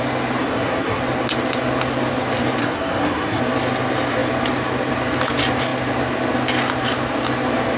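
A screwdriver clicking and scraping against a power jet and the metal carburetor body as the jet is screwed into a Marvel Schebler carburetor: a few sharp metallic clicks, the loudest about one and five seconds in, over a steady faint hum.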